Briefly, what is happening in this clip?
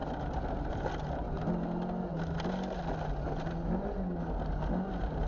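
Interior sound of a 1972 Toyota Celica 2.0GT's 16-valve four-cylinder engine at full rally pace. The revs climb hard and drop back repeatedly with gear changes and lifts. Under it is a constant rushing crunch of tyres on gravel.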